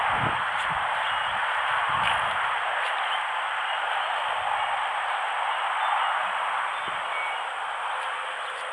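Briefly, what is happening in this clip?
Outdoor ambience: a steady background hiss, low rumbles of wind on the microphone coming and going, and faint short bird calls.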